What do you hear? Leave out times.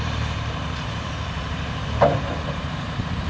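A wood-framed house splintering and cracking as a hydraulic excavator's grapple bucket tears it apart, over the steady running of the excavator's diesel engine.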